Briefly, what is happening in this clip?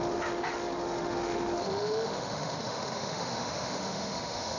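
A 1996 NovaBUS RTS bus's Detroit Diesel Series 50 four-cylinder diesel engine idling.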